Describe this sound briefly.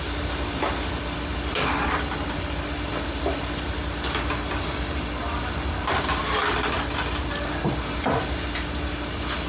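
Hot oil sizzling steadily in a deep fryer with french fries cooking, broken by a few sharp knocks.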